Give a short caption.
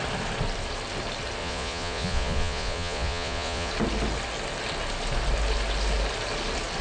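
Shrimp, shimeji mushrooms and green peppers sizzling and bubbling in oil in a frying pan, stirred with a spatula, with a few knocks against the pan.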